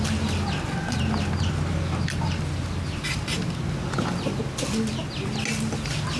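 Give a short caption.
Chickens clucking, with scattered sharp clicks and knocks of knives being handled.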